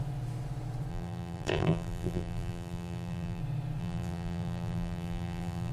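Steady low hum from a running machine or appliance in the workshop. About one and a half seconds in there is a sharp knock, followed by two lighter taps.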